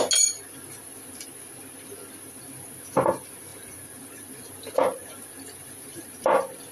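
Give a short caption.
Kitchen knife cutting broccoli into florets on a plastic cutting board: about a dozen separate, irregularly spaced chops of the blade striking the board.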